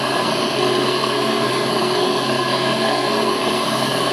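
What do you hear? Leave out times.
Milling machine spindle running steadily with a small drill bit in its drill chuck boring a hole into a tiny steel part, fed down slowly on the fine feed; an even, unchanging machine hum.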